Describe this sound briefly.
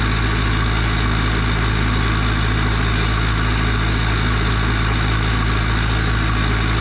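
Ursus 1014 tractor's turbocharged four-cylinder diesel (Martin Z 8002.12, 4.6 litres) running loud and steady at a constant engine speed while pulling a disc harrow through stubble.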